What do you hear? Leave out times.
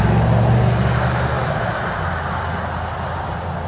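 Diesel locomotive engine running.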